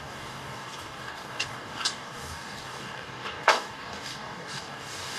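Steady hiss of rain, with a few sharp clicks and crackles from dry straw tinder and kindling being handled at a stone hearth; the loudest click comes about three and a half seconds in.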